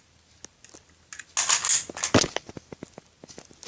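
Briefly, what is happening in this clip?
Handling noise of toy cars and plastic toys being picked up and moved about: rustling, crinkling bursts with sharp clicks.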